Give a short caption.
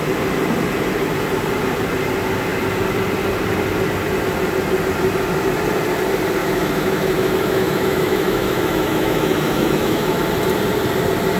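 Electric carpet-scrubbing machine with a rotating brush, running steadily as it agitates cleaning solution into a wet, heavily soiled carpet: a steady motor hum over an even hiss.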